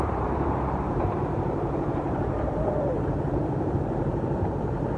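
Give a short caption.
An engine running steadily with a low hum, with indistinct voices now and then.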